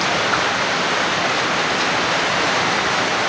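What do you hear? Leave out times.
Heavy rain falling steadily, with water pouring off the roof edges and splashing onto the flooded ground.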